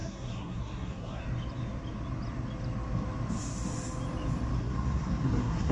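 Pakistan Railways GEU-40 class diesel-electric locomotive hauling a container train past: engine running and wheels rumbling on the rails, growing louder as it comes by. A short hiss about three and a half seconds in.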